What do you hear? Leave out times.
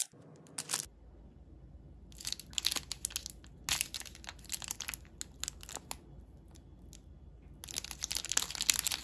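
Candy packaging being handled: foil and plastic wrappers crinkling and tearing in several short bouts, with small clicks in between.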